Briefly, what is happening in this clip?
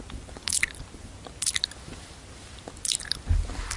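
Close-miked ASMR mouth sounds.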